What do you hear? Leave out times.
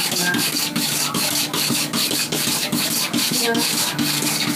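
Cat pawing repeatedly at a closed wooden door.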